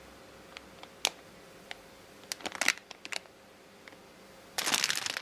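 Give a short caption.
Clear plastic bread wrapper crinkling as it is pulled open by hand and the melon bread is taken out. A few scattered crackles come first.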